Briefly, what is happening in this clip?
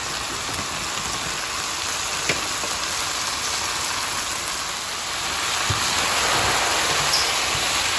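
Onions, tomatoes and spices frying in hot oil in a pan, with a steady sizzle.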